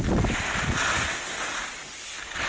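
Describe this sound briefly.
Wind buffeting the microphone of a camera carried down a ski slope at speed, with the hiss of edges scraping across the snow swelling and fading several times.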